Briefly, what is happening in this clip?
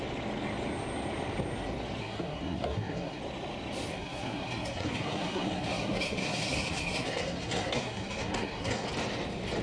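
Old Freightliner roll-off truck with its diesel engine running while the hook-lift hoist drags a loaded steel dumpster up onto the bed.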